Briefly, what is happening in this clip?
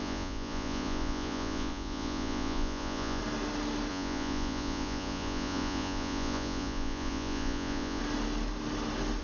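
John Deere 4630's turbocharged six-cylinder diesel running steadily under load while pulling a chisel plow through clover, heard from inside the cab.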